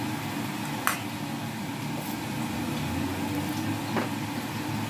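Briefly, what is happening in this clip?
A steady low background rumble, with the soft scraping of a spoon stirring dry flour in a metal bowl and a few light clicks of the spoon against the bowl.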